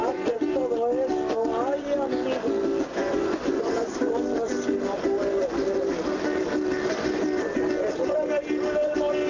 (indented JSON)
{
  "title": "Vera Cruz, Bogotá, Colombia - singer llanero",
  "date": "2012-05-17 10:05:00",
  "description": "Some one playing a cuatro in a public bus in Bogota D.C.",
  "latitude": "4.61",
  "longitude": "-74.07",
  "altitude": "2604",
  "timezone": "America/Bogota"
}